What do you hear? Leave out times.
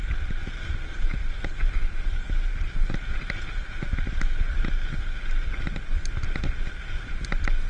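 Mountain bike rolling along a dirt trail.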